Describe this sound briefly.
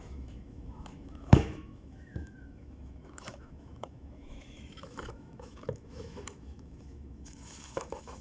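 Packaging being handled while an air drill is unboxed: a cardboard box opened, bubble wrap crinkling and a paper manual unfolded. There are scattered sharp knocks and clicks.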